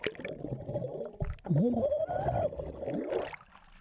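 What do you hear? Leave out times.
Muffled underwater sound picked up by an action camera submerged in a swimming pool.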